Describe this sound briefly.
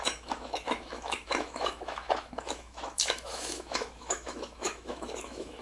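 Close-miked chewing of skewered sausage and rice cake (sotteok): wet, sticky mouth sounds with rapid clicks, from two people eating at once.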